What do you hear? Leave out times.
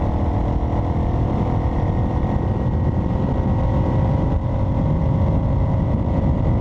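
Road vehicle's engine running while driving.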